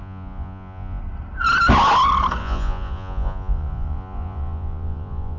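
Tyres screeching briefly about one and a half seconds in, with a sharp knock as it begins, over the steady low road rumble heard from inside a car in traffic.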